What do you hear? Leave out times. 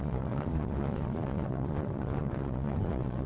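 Wind buffeting the microphone: a steady, low rushing rumble with no distinct events.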